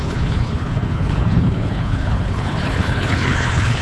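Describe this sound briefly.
Steady road traffic rumble.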